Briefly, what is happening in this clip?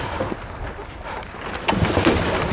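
Cut brush and leafy branches rustling, crackling and scraping as they are gathered up, dragged over grass and heaved onto a trailer, with footsteps.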